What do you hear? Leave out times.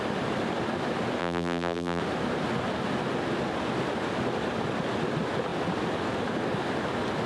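A swollen river rushing steadily, running high and fast after about three hours of rain.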